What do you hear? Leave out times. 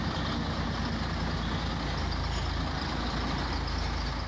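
MCW Metrorider minibus's diesel engine running steadily as the bus is driven slowly across the shed.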